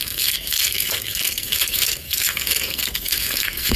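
Irregular crackling and rustling handling noise from a phone being turned in the hand, its microphone rubbing against fingers or clothing, with a few sharper clicks near the end.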